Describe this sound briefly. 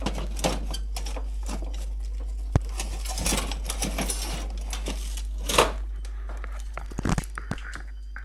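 Hands shifting a small mains transformer and its wires on a wooden workbench: rustling of wire and light clicks and knocks.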